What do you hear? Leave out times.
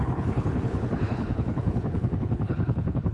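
Helicopter hovering low.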